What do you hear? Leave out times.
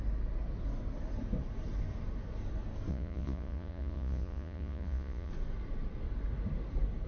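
Car driving slowly over a rough, broken road, heard from inside the cabin: a steady low rumble of engine and tyres with scattered knocks and clicks from bumps and loose stones.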